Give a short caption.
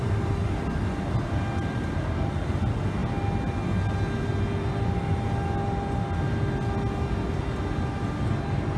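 CNC router spindle spinning up.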